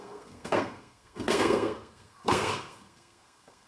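Three heavy clunks about a second apart, the last a sharp slam with a short ring: a car's body panel being shut.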